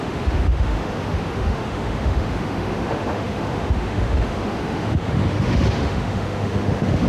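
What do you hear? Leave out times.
Steady low rumble and hiss of room background noise, with a few soft low bumps.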